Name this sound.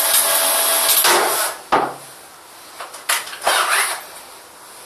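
drill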